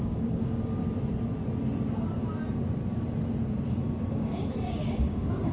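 Cabin sound inside a Berlin S-Bahn class 483/484 electric multiple unit: a steady low hum with faint steady tones above it. A short high-pitched hiss comes about four and a half seconds in.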